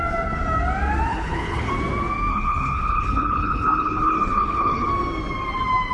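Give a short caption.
Emergency vehicle siren wailing in slow cycles.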